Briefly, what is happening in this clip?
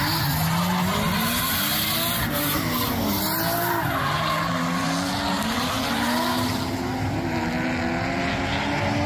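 Two drift cars sliding in tandem: their engines rev up and down again and again as the drivers work the throttle, over the steady screech and hiss of tyres spinning sideways on the asphalt.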